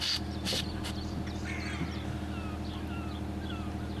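Two short hisses of an aerosol can of drilling and machining lubricant being sprayed, over a steady low hum. From about halfway a bird calls in a quick series of short falling notes, about two or three a second.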